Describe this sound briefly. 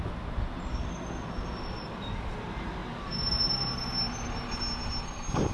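Street traffic heard from an upstairs window: a low, steady rumble of engines, with a double-decker bus running past below.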